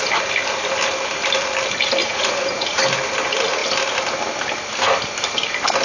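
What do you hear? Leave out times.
Thin stream of water from a kitchen tap running into a stainless steel sink, with many small clicks and splashes as a cat laps at the stream.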